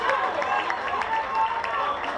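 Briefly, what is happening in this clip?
A small club crowd cheering and shouting, several voices at once, with scattered clapping.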